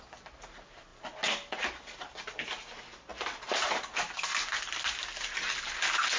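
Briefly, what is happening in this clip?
Beyblade X booster packaging being opened by hand: card and plastic crinkling and tearing with many small clicks.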